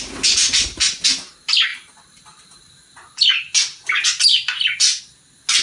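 Budgerigar chirping in quick, sharp, high calls: a run in the first second and a half, a single call, then a faster run about halfway through and one more burst near the end. A low rumble sits under the first run.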